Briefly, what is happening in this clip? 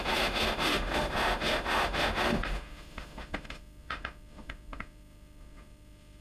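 Hand saw cutting through a piece of fatwood in quick, even back-and-forth strokes.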